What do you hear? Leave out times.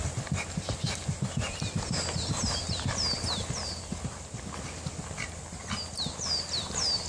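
Horse cantering on a sand arena surface: a run of dull, muffled hoofbeats.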